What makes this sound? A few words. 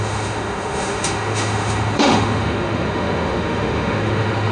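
knock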